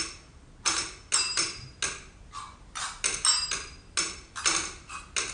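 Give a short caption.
Percussionists striking small objects on a tabletop: sharp, ringing clinks and taps in an irregular rhythm.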